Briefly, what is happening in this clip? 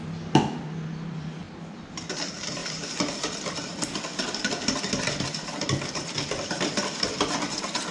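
A utensil mixing wet bread-dough ingredients (melted butter, sugar, egg and foamy yeast milk) in a mixing bowl, with fast continuous clinking and scraping against the bowl.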